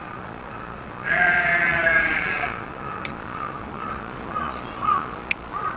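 A single long bleat, about a second and a half, with a wavering pitch.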